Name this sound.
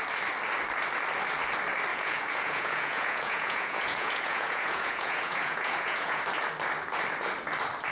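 applause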